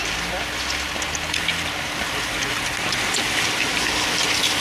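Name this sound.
voices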